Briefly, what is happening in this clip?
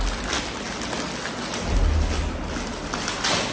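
Plastic courier bag rustling and crinkling as it is opened and its contents pulled out.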